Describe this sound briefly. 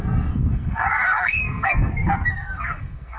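Coyote-style howls and yips.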